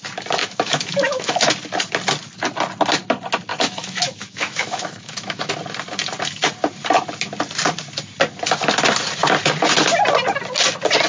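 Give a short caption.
Cardboard boxes and their plastic wrapping being handled and pulled open, with dense crinkling, scraping and knocks.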